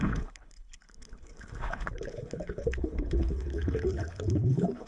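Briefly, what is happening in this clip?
Water gurgling and sloshing.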